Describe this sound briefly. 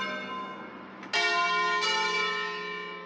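A peal of five church bells tuned in F, hung in the Ambrosian system, ringing an automatic preset concerto: single strokes follow one another in quick runs, each bell ringing on after it is struck.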